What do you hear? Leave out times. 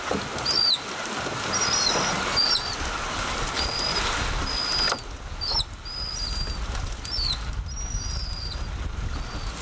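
Cast net being hauled in and emptied into a boat, with several sharp knocks as the net and its lead line hit the boat, over steady water and wind noise. Short high chirps sound again and again throughout.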